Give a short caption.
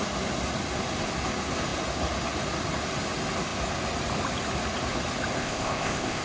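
Steady rush of a small waterfall spilling into a rock pool, with a swimmer splashing in the water.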